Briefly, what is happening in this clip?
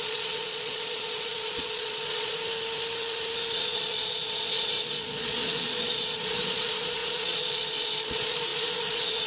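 Electric angle grinder running steadily with a constant high whine, its disc grinding against the steel of a washing machine gearbox.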